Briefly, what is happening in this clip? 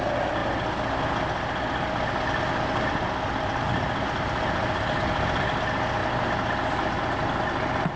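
Semi truck's diesel engine idling steadily.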